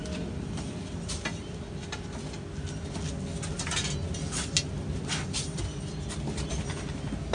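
Light clicks and rustles from small parts and bedding being handled, scattered over a steady low hum, with a cluster of rustling near the end as the bedding is lifted.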